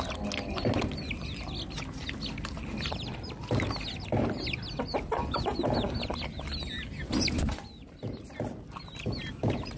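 A dog crunches bones from a metal bowl, with sharp cracks and knocks; the loudest knock comes about three-quarters of the way through. Chickens cluck and chirp in the background throughout, with many short, high, falling calls.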